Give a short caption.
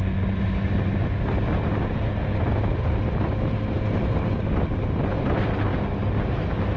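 Motorcycle engine running steadily at road speed.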